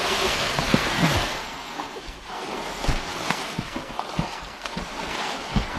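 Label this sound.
dirt bike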